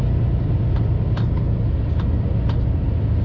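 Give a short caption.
Semi truck's diesel engine running at low speed, heard inside the cab as a steady low rumble, with a few faint, irregular clicks.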